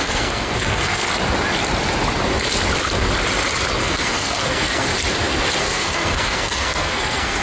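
Steady wind buffeting the microphone over the soft, distant wash of small breaking waves on a calm sea.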